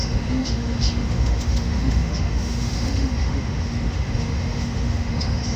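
Tokaido Shinkansen passenger car running, heard from inside the cabin: a steady low rumble with a faint constant whine and a few light ticks.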